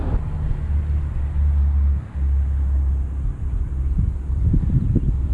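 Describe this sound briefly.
Wind buffeting the microphone in gusts, over the low rumble of traffic on a highway bridge, with now and then a passing vehicle's drone.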